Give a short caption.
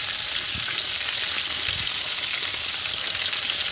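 Breaded chicken pieces frying in hot oil in a metal wok: a steady crackling sizzle, with a few soft knocks as a utensil moves the pieces.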